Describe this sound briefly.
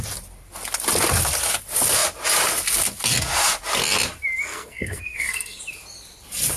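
Plywood floor panels of a fiberglass speedboat being pried up and pulled out.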